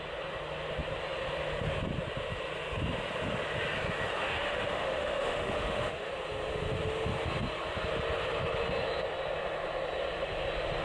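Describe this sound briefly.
Jet airliner engines running, a continuous rushing noise that steps abruptly in level a few times. Gusts of wind thump on the microphone throughout.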